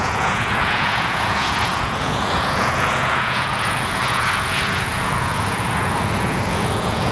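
Steady rush of distant motorway traffic, with a low rumble underneath and a faint high hiss.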